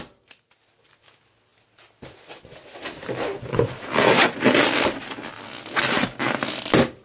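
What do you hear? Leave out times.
Latex balloons being rubbed, squeezed and scratched with fingernails, making rubbery squeaks and rustling, each ending in a loud, sharp pop.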